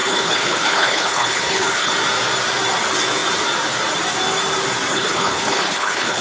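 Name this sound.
vacuum cleaner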